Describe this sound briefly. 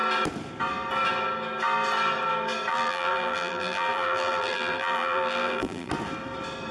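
Church bells pealing in a quick, continuous rhythm.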